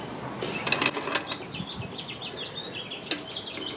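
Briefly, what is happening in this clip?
Light metallic clicks and clinks as a thin diamond grinding disc is handled on a threaded shaft.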